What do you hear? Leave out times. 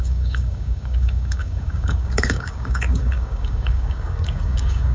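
An orange tabby cat eating from a raised ceramic bowl: faint chewing and licking with many small clicks.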